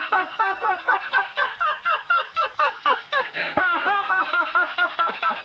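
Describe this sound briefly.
Sustained laughter.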